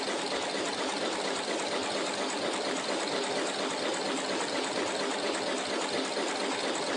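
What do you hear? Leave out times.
Automatic through-hole insertion machine running, its head rapidly inserting components into a PCB panel: a steady, fast mechanical clatter.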